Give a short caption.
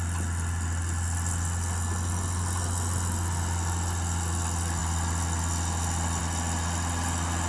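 LiuGong motor grader's diesel engine running steadily under load as the blade spreads loose soil.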